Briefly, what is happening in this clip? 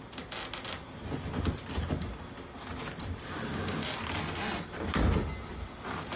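A PVC sleeve being slid by hand down a cemented PVC drain pipe: plastic rubbing and scraping.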